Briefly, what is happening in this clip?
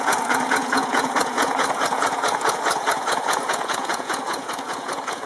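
Single-cylinder diesel engine of a two-wheel walking tractor hauling a trailer loaded with rice straw, running with a fast, even chug.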